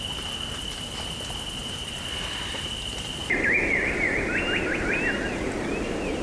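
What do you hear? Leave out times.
Spliced nature-sound soundtrack: a chorus of quick chirping animal calls over a steady rushing hiss. It cuts abruptly between parts.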